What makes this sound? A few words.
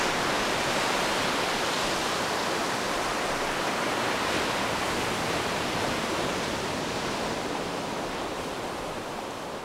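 ocean waves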